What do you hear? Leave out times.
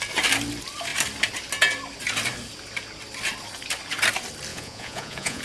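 Irregular clinks, knocks and scrapes of metal kitchenware, like a utensil stirring and striking a pot, over a steady high hiss.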